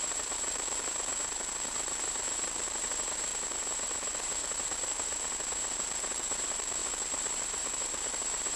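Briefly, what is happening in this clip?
Steady loud hiss with one constant high-pitched whine: the audio channel of an analog 1.2 GHz FPV video link, carrying static.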